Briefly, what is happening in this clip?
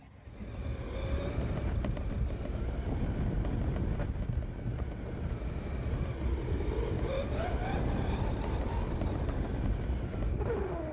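The electric motor of a LiPo-powered RC drag truck whining.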